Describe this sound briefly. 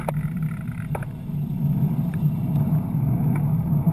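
Steady drone of congested road traffic, the engines of cars and buses idling and creeping close alongside.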